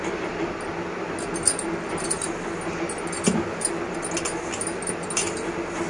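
Hands rubbing and squeezing maida flour with ghee and curd in a stainless steel bowl: a steady rustle and scrape, with light clinking from the bangles on the kneading wrist scattered throughout.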